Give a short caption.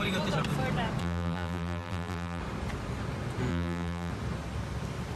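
Steady road and engine noise inside the cabin of a Mahindra Scorpio-N driving at speed.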